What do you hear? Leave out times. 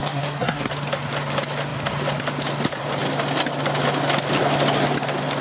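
Antique twin-flywheel stationary gas engine running and driving a wooden farm machine through a long flat belt; the machine clatters steadily with scattered sharp knocks over a constant low hum.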